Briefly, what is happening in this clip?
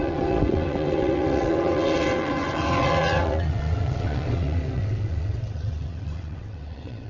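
Railroad grade-crossing warning bells ringing as a BNSF freight train approaches.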